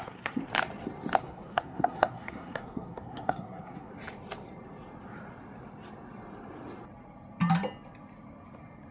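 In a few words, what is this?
paper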